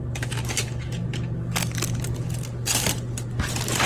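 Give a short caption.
Light rustling and crinkling of clear plastic packaging being handled.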